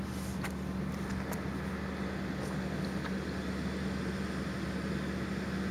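Steady low motor hum, unchanging in pitch.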